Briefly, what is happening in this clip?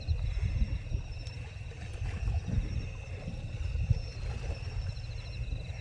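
Insects trilling steadily in high-pitched, fast-pulsing chirrs, over a low, constant rumble.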